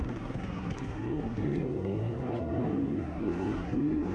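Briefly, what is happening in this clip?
Dirt bike engine revving up and down over and over.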